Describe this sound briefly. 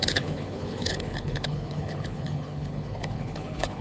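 Metal tweezers picking and scraping broken screen glass and old adhesive off a phone's metal frame: irregular small clicks and scratches.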